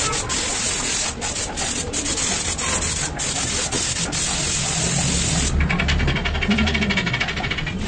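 Compressed-air paint spray gun hissing as it sprays paint onto a board, with a few short breaks in the hiss. The hiss stops about two-thirds of the way in, leaving a quieter fast rattle and a low hum.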